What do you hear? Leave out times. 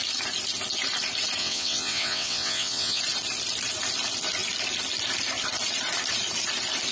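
Flour-coated chicken pieces deep-frying in hot ghee.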